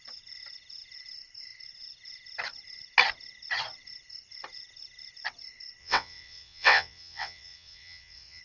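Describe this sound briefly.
Steady night chorus of crickets and other insects, several overlapping trills, some of them pulsing. Over it come irregular sharp clinks and scrapes of a utensil in a metal pan of instant noodles on a campfire.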